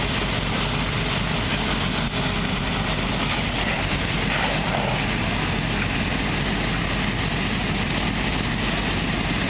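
Fire engine's diesel engine running steadily at the scene while its pump feeds the hoses: a loud, even, heavy low rumble.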